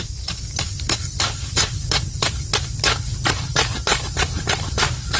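Knife blade chopping into grass and soil in quick, even strikes, about three a second.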